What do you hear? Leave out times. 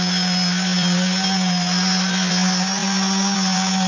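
Random orbital sander running steadily on a hardwood slab, its motor giving a constant low hum over the hiss of the pad on the wood.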